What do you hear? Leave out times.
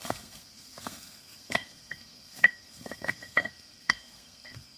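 Steady high drone of insects.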